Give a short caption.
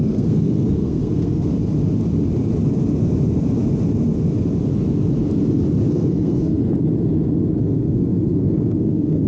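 Steady jet-engine and airflow noise inside the cabin of a Boeing 737 climbing out after takeoff: a loud, even rumble.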